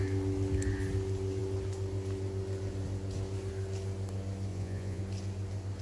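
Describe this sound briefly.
Steady low hum of a running machine or motor, with a fast regular throb in its level.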